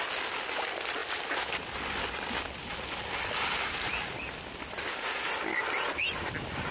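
Mute swan cygnets feeding at close range, their bills dabbling and pecking at the wet ground in a rapid run of wet clicks. A few short high calls come late on.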